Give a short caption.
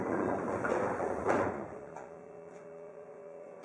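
Pneumatic sliding doors of a stationary Chichibu Railway 1000 series electric train (ex-JNR 101 series) closing.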